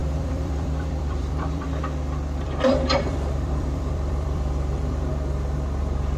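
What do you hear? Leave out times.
Diesel engines of a JCB tracked excavator and a JCB backhoe loader running steadily while digging. Scattered sharp clanks and knocks come from the buckets striking rock and soil.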